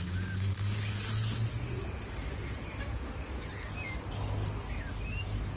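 Outdoor garden ambience with birds giving short, scattered chirps. In the first two seconds there is a rustle of leaves as radishes are pulled up by their tops, over a low hum.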